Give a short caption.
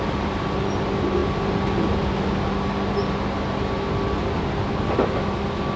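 Cabin running sound of a Tobu 6050 series electric motor car at steady speed. Its TM-63B traction motors and gearing give a steady-pitched whine over the rumble of wheels on rail, with a few short thumps.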